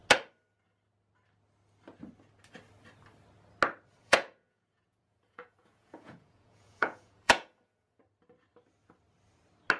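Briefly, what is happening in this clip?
A wooden board struck down onto the pistons of a seized Ford flathead V8 block.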